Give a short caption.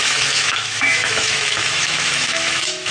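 Sliced onion and chopped garlic sizzling in hot oil in an enamel frying pan, a steady hiss broken by frequent clicks and scrapes of a spatula stirring and of food being tipped in.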